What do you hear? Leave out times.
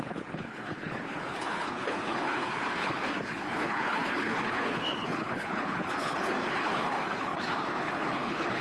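Freight train of tank cars rolling past close by: steel wheels running on the rails as a steady noise, with a few sharp clicks.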